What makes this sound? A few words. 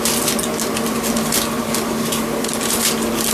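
cat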